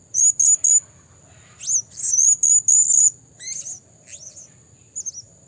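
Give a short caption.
Blue-crowned hanging parrot (serindit) calling.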